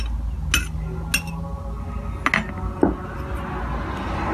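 A glass bowl clinking and knocking four times against the dish, followed by a soft rustling hiss near the end as chopped onion is tipped out of the bowl onto the chicken wings.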